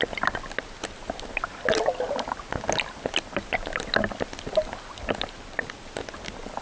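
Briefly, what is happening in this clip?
Water sloshing, gurgling and splashing against a waterproof camera housing at the sea surface, with irregular sharp splashes and knocks.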